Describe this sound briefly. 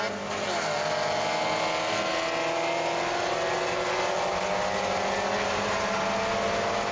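Spec Miata race car's four-cylinder engine at full throttle, heard from inside the car.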